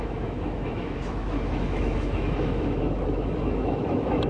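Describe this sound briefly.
Two-car diesel multiple unit (Alstom Coradia LINT) approaching over a steel truss bridge, its engine and wheels on the rails growing steadily louder as it comes closer.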